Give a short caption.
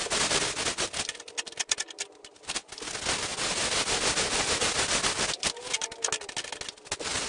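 Paint roller on an extension pole rolling wet sealer over a textured drywall ceiling.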